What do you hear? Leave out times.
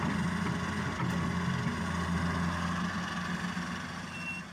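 Fiat-Hitachi wheeled excavator at work loading soil into a dump truck, its diesel engine running steadily.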